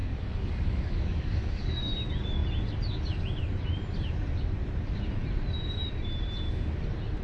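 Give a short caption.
Outdoor dawn ambience.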